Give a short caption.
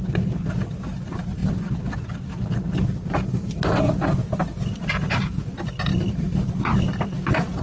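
Parts of an antique wooden plow plane clicking and knocking as they are handled and fitted onto its threaded wooden arms on a wooden bench.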